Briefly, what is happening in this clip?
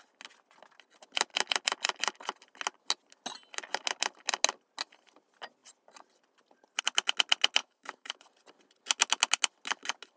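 Kitchen knife chopping carrots, onion and apple on a wooden chopping board: quick runs of sharp knocks as the blade strikes the board, with short pauses between runs.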